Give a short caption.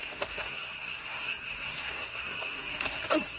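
A faint, steady, high-pitched night chorus of calling animals.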